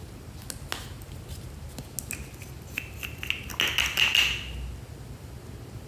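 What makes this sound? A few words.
plastic packaging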